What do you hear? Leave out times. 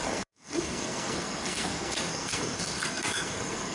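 Hand tools tapping, knocking and scraping on brick and cement, irregularly throughout.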